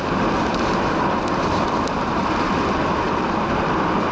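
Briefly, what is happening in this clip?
Steady road and engine noise heard from inside a moving vehicle, with a faint steady hum.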